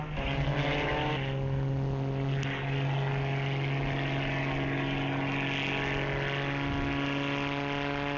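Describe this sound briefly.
Piston engine and propeller of an aerobatic biplane flying a smoke display: a loud, steady droning note that shifts in pitch a few times.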